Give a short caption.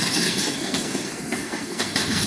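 CSX freight train of tank cars and centerbeam flatcars rolling steadily past: a continuous rumble of steel wheels on rail with rhythmic clickety-clack over the rail joints, and now and then a faint high wheel squeal.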